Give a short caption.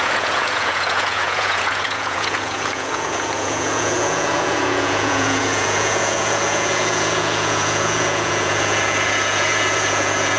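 Cat 245B hydraulic excavator working broken rock: its big diesel engine runs steadily under load, the pitch shifting as the hydraulics work.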